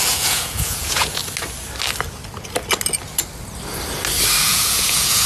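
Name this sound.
hot metal quenching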